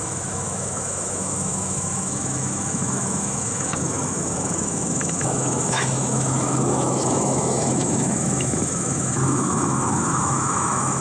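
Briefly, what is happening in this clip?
Insects chirring in a steady, high, continuous buzz.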